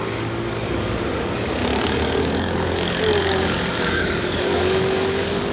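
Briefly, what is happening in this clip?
City street traffic: vehicle engines running nearby, their pitch wavering and rising and falling, over a steady hum of traffic.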